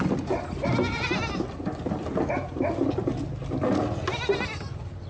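Goats bleating: a wavering call about a second in and another about four seconds in, with scattered knocks between them.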